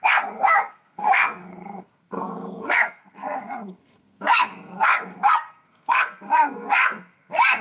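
Dog barking in a run of about fourteen sharp barks, one or two a second, with a low growl between the barks around one to three seconds in.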